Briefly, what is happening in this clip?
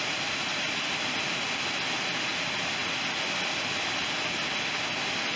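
Water spilling over a concrete spillway dam and churning into the river below: a steady, loud rushing.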